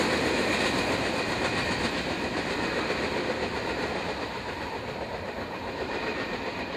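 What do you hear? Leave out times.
Freight train's hopper and tank cars rolling past close by, steel wheels on the rails with a steady tone running through the noise.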